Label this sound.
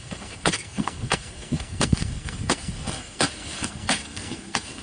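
digging tool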